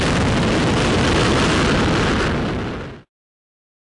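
A Delta II rocket's engines heard from the ground during liftoff and ascent, a steady rushing noise with a deep low end. It fades a little and cuts off abruptly about three seconds in.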